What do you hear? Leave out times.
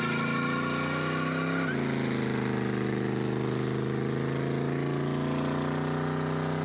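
A car doing a burnout: the engine is held at high revs while the spinning rear tyres squeal.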